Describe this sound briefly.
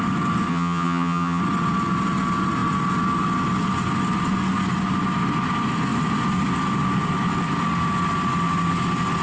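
Kubota rice combine harvester running steadily as it cuts rice.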